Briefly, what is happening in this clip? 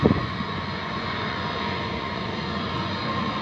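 Four jet engines of an Ilyushin Il-76 freighter running steadily as it moves along the runway: a constant rushing noise with a steady whine on top.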